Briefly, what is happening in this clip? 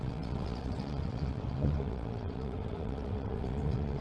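Cabin sound of a moving Kanto Railway route bus.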